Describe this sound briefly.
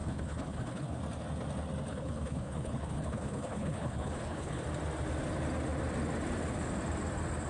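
Maxxi Bimo 102L rice combine harvester running steadily while harvesting rice, loud and close.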